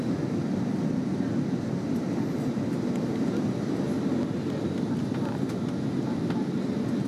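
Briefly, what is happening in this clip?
Steady cabin noise inside an Airbus A320 on descent: an even, low rush of engine and airflow noise that holds the same level throughout.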